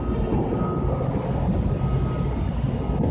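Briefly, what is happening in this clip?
Steady low rumble of warehouse background noise.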